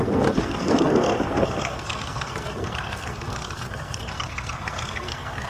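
North American B-25J Mitchell's twin Wright R-2600 Twin Cyclone radial engines running as the bomber rolls along the runway. The sound is louder for the first couple of seconds, then settles to a steadier, quieter drone.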